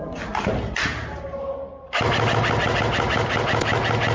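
Airsoft electric rifle firing a long full-auto burst of about two seconds, starting about two seconds in: rapid clacking shots over the whine of the gun's motor and gearbox, stopping abruptly. A few single sharp clicks come before it.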